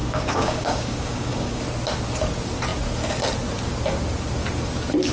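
Light, scattered clicks and taps from a food container being handled and worked open by hand, with a sharper click about four and a half seconds in, over a faint steady low hum.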